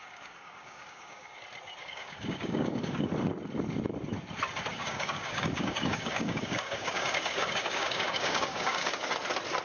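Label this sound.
steam train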